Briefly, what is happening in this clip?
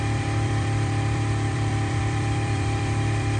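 Outboard motor of a powerboat running at a steady speed while towing a line of sailing dinghies.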